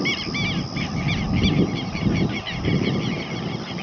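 A flock of birds calling over and over in short, arched notes, with a steady high whine behind them and a low rumble that rises and falls.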